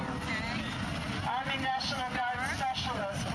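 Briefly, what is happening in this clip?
Street traffic rumbling steadily, with people's voices talking throughout.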